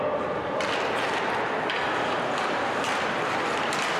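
Ice hockey play in an indoor rink: skates scraping the ice, sticks and puck knocking, and voices shouting, all echoing in the hall.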